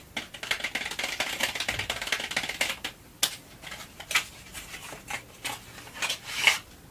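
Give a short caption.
Oliver Hibert tarot deck and its cardboard box handled close to the microphone.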